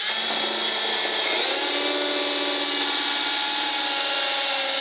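Power drill boring a hole with a Forstner bit into the end grain of a spruce block; the motor gives a steady whine that rises slightly in pitch about one and a half seconds in. Cutting into the end grain makes the boring slow and hard.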